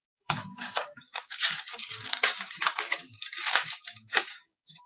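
A trading-card pack wrapper being torn open and crinkled by hand: a dense run of crackling and rustling for about four seconds, starting about half a second in.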